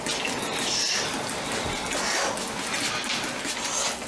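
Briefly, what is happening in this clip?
Quick, deep breaths close to the microphone over soft hand noises on skin and hair.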